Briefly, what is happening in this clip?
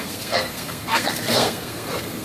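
English cream golden retriever panting and chewing a stuffed hedgehog toy, with a scattering of short, irregular sharp sounds.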